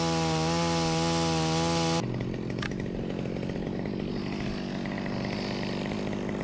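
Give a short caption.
Chainsaw cutting the eucalyptus stem: it runs steadily.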